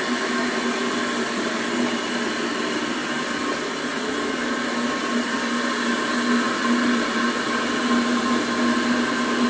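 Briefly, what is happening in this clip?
Steady hum of a running electric appliance motor, with one strong low tone over an even whir.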